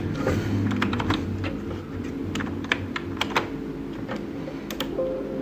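Irregular keystrokes and clicks on a computer keyboard, over a steady low hum.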